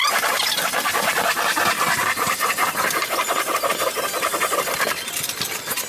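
Rubber grout float scraping over thin-set on a waffle-pattern uncoupling membrane in quick back-and-forth strokes, with a few short squeaks near the start, packing the waffles full. The scraping dies down about four and a half seconds in, leaving a few scattered clicks.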